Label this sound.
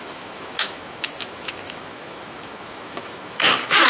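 power drill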